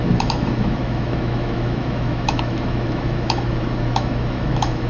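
Computer mouse clicking about seven times, including two quick double clicks, over a low steady hum.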